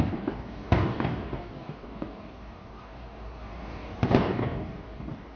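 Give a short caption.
Aerial fireworks shells bursting overhead.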